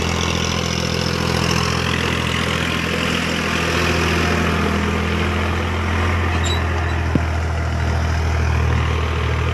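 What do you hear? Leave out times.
Tractor diesel engine running steadily under load as it pulls a disc plough through the soil, a constant low drone.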